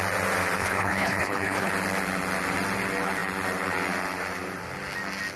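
DJI M300 RTK quadcopter's four propellers humming with steady pitched tones as the drone climbs, fading as it rises away overhead.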